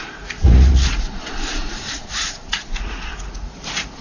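Steel gear cable being threaded through a Shimano Revoshift twist-grip shifter by hand: faint rubbing and small scattered clicks of the cable and plastic housing, with one dull thump about half a second in.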